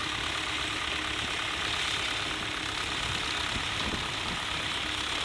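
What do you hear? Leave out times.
Vintage tractor engines running steadily while pulling ploughs.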